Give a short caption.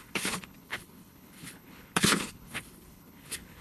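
Potting soil being worked by hand.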